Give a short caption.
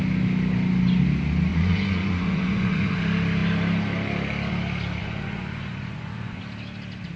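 A motor vehicle's engine running.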